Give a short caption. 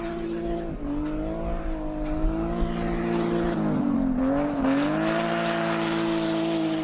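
Ford Sierra drift car with a 2.5-litre turbo engine running at high revs through a drift, its pitch dropping and climbing back several times.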